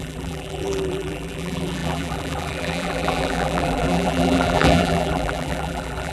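A motor vehicle passing by, its engine sound swelling to a peak about four seconds in and then fading, with a single sharp click at the peak.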